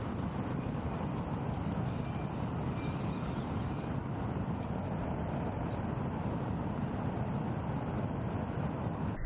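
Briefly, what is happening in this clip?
Flamethrower fire blasting over a plastic toy car.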